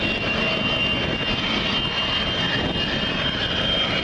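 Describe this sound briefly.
Fouga Magister jet trainer's twin Turbomeca Marboré turbojets running as it taxis: a high turbine whine that rises slowly in pitch over a steady rushing noise.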